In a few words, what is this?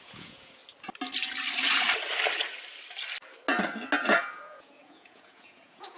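water pouring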